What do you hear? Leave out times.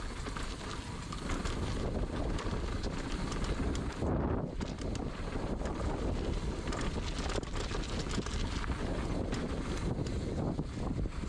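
Wind buffeting a GoPro microphone and knobby tyres rumbling over a dirt trail on a downhill mountain-bike run, with frequent rattles and knocks from the bike.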